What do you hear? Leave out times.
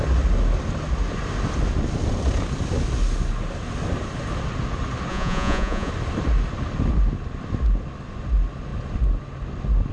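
An off-road vehicle driving on a dirt track, its engine running under heavy wind buffeting on the microphone.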